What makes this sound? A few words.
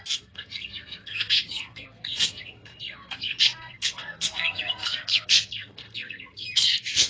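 budgerigar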